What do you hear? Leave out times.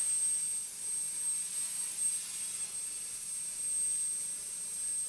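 CNC plasma cutting table cutting out plates from 6 mm steel plate: the arc's loud steady hiss with a thin high whine, starting suddenly.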